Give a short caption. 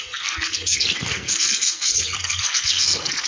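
A flock of budgerigars chattering and chirping continuously, many birds at once, with frequent short clicks of beaks pecking at seed.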